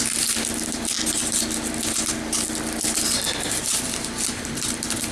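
Aluminium foil crinkling in quick, irregular crackles as it is squeezed and wrapped around a wire armature to bulk it out, over a faint steady hum.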